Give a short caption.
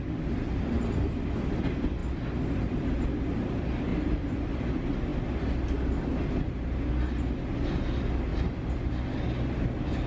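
Interior running sound of a JR Shikoku KiHa 40 diesel railcar under way: steady diesel engine drone and wheels-on-rail rumble, with faint clicks here and there.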